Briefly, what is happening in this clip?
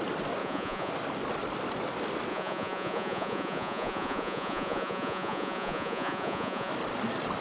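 Steady rushing of water, an even noise without breaks or distinct splashes.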